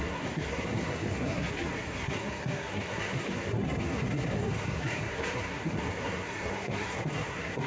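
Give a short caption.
Indian Railways express train's coaches rolling past, wheels clicking steadily over the rail joints.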